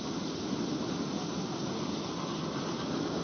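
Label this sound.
steam train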